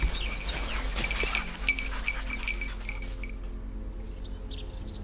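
A small bell on an English setter's collar jingling irregularly as the dog moves through the cover. From about halfway through, a songbird gives a series of short chirping notes.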